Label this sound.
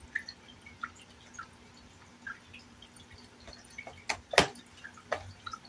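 cats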